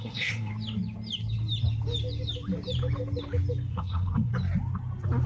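A flock of chickens clucking with many short, quick calls as they crowd in to be fed, over a low steady hum.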